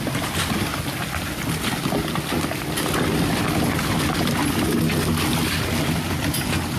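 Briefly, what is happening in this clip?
A team of Belgian draft horses skidding a log: a continuous rattling, scraping rumble of the hitch and log moving over the forest floor.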